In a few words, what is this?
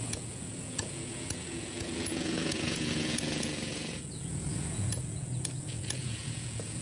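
socket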